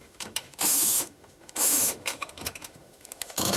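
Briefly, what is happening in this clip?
Cordless drill-driver with a T20 Torx bit running in short bursts, backing out machine screws, with metal clicks and clinks from the screws, nuts and an open-end wrench between the bursts.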